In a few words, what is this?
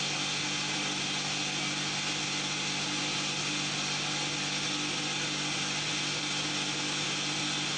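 maize crusher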